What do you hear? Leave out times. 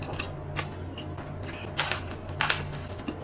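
Close-up eating sounds: a person chewing and slurping creamy fettuccine.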